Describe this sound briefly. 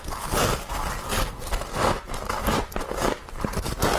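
Fluffy freezer frost crunching as it is bitten and chewed and handled in gloved hands, a dense run of crisp crackles.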